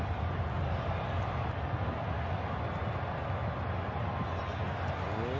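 Steady, even background noise of a football match broadcast's stadium and pitch ambience, heard between commentary.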